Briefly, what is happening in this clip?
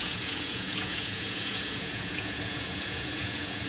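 Kitchen faucet running into a stainless steel sink as raw grouse meat is rinsed under the stream.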